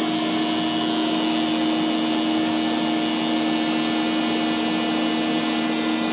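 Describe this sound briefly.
Vacuum cleaner running steadily to power a Flowbee haircutting attachment: a constant motor hum under the hiss of rushing air.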